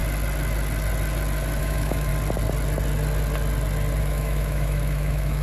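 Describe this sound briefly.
Audi RS4's 4.2-litre FSI V8 idling steadily, a constant low hum.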